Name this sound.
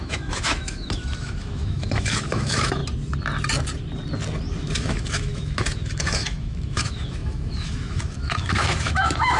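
rooster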